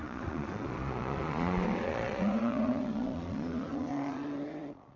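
A car engine revving hard as the car passes close on a snowy road: its pitch climbs, dips briefly about two seconds in, then holds high before the sound cuts off suddenly near the end.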